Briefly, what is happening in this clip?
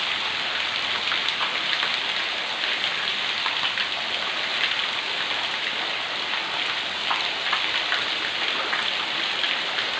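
Running water, a steady splashing rush with faint scattered drips and ticks through it.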